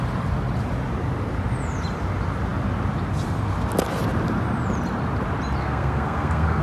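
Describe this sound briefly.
Chevrolet V8 with Flowmaster mufflers idling with a steady low rumble.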